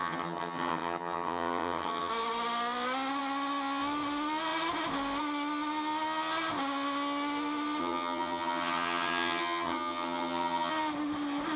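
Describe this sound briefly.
Súper TC2000 race car's engine heard from inside the cockpit while being driven on track, revs rising and falling through the gears.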